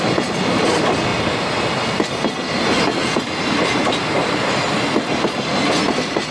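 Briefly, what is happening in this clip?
Freight train of container flatcars rolling past close by, the wheels clacking over the rail joints again and again over a steady rolling roar.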